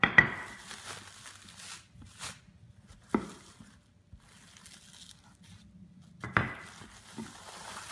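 Plastic cling film crinkling as it is handled around a round of pastry, in two spells, with a single sharp knock about three seconds in.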